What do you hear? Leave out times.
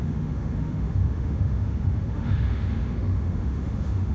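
Steady low room rumble.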